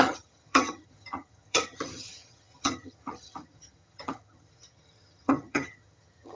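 Wooden spoon knocking and scraping against a stainless steel pot as mushrooms are stirred, about ten sharp knocks at uneven intervals.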